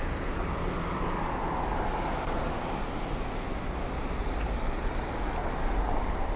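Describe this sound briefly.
City street noise: a vehicle passes.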